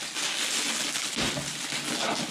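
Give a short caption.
Plastic wrapping crinkling and rustling as a parcel is cut and pulled open with a knife, the cardboard box inside scraping against it, with a few sharp clicks along the way.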